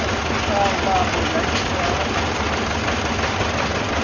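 A stationary engine running steadily with a low rumble, with people's voices over it.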